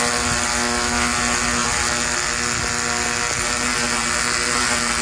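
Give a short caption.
Large Tesla coil firing continuously, its spark discharges making a loud, steady electric buzz with a constant pitch and a crackling hiss from the arcs.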